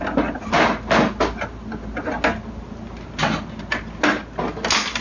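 Irregular plastic clicks and knocks as the side cover panel of a Canon MF643 colour laser printer is unclipped and handled by hand, about eight sharp knocks spread unevenly.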